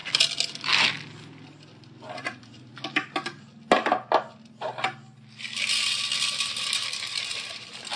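Dry cat kibble poured from a plastic container into a cat bowl, rattling in two long pours, with scattered clicks of single pieces in between.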